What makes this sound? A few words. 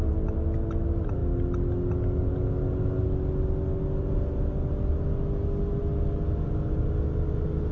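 car engine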